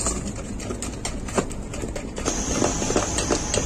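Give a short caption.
Metal spoon beating thick gram-flour batter in a steel bowl: wet slapping and irregular clinks of the spoon against the bowl.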